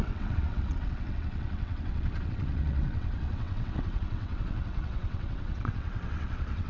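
A Kawasaki Versys-X 300's small parallel-twin engine idling steadily, a low even rumble.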